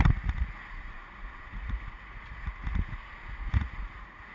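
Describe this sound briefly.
Mountain bike descending a rocky dirt singletrack.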